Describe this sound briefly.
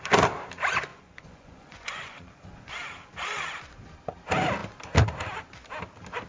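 A 12-volt cordless drill driving a screw into the top of a square steel tube.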